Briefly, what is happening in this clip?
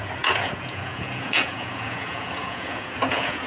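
Spatula scraping and knocking against a steel pan while stirring a thick meat curry: scattered sharp clicks.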